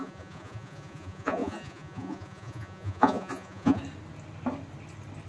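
Spoon stirring a wet tomato-and-yogurt masala in a cooking pot: a string of short, irregular scrapes and knocks, about half a dozen, over a faint steady hum.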